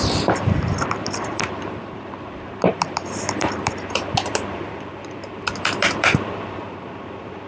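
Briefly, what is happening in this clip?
Computer keyboard typing: irregular keystroke clicks in a few short runs with pauses between them.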